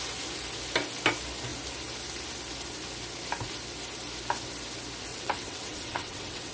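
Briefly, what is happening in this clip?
Potatoes, onions and chicken frying with a steady sizzle in a large skillet. A wooden spoon scrapes and clicks against the pan now and then as the food is stirred.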